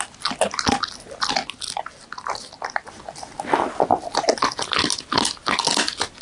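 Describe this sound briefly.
Labrador retriever chewing a homemade dried shark cartilage treat.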